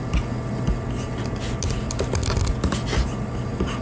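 Typing on a computer keyboard: a few short, scattered bursts of keystrokes.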